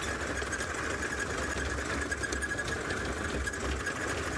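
Game-drive vehicle's engine running steadily: a low rumble under a hiss, with a faint, steady high whine.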